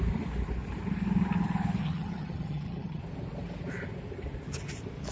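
Town street traffic: a motor vehicle's engine passes close by, swelling about a second in and fading, over a steady hum of traffic. A few sharp clicks near the end.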